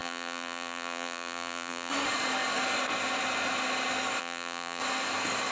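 Moulinex electric hand mixer running steadily, its beaters whipping egg whites as powdered sugar is added. About two seconds in, the motor's hum drops slightly in pitch, and there is a single light click shortly after.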